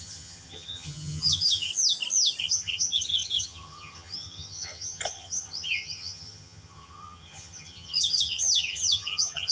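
A bird chirping faintly, in two runs of quick, falling chirps: one starting about half a second in and another near the end. A short low thump comes just before the first run, and a single click falls around the middle.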